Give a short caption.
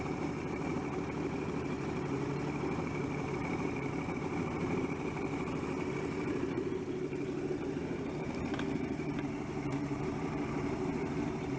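Two-stroke outboard motor idling steadily with its cowling off, left running so crankcase pressure can charge the remote oil injection tank.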